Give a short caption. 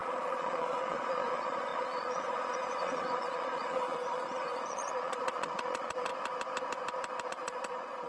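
Hammer striking hot steel on an anvil.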